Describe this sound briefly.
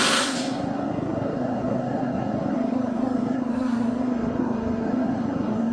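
Berlin S-Bahn class 485 electric train pulling away from a station, heard inside the passenger car.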